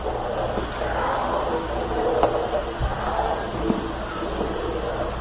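Steel spoon stirring thin kadhi batter in a metal kadai over a gas burner on full flame: a steady rushing noise, with a few faint taps of the spoon against the pan.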